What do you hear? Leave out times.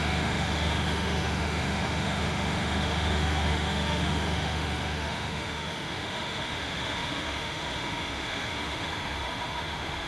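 Challenger II ultralight's engine and propeller drone steadily in flight, under a constant rush of airflow noise.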